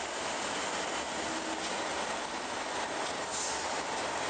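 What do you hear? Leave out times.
Class 37 diesel locomotives' English Electric V12 engines running steadily as the pair moves slowly along the platform.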